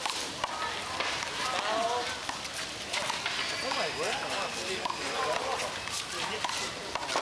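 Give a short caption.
One-wall handball rally: irregular sharp smacks of the small rubber ball struck by gloved hands and hitting the concrete wall, with players' voices calling out.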